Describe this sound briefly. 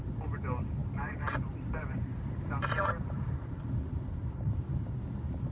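Steady engine and road noise heard from inside a moving car's cabin.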